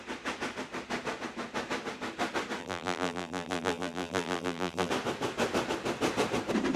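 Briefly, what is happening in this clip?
Heavy freight steam locomotive working hard, with rapid, evenly spaced exhaust beats.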